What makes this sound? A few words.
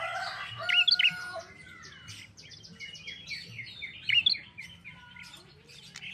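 tailorbird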